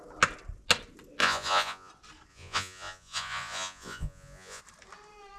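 An irregular run of sharp knocks and clinks of hard objects, with one heavier thump a little past the middle. Near the end a child starts crying, a wavering wail.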